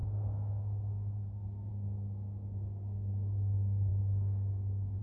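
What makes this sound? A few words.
engine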